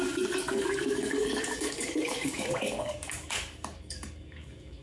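Water pouring from a plastic bottle into the narrow mouth of an insulated water bottle, a continuous stream that slowly gets quieter toward the end. A few sharp clicks come about three seconds in.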